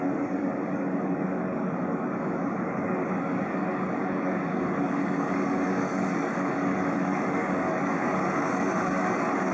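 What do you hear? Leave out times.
Piaggio P180 Avanti's twin Pratt & Whitney PT6A turboprops running at taxi power, a steady engine and propeller drone that grows gradually louder as the aircraft taxis toward the listener.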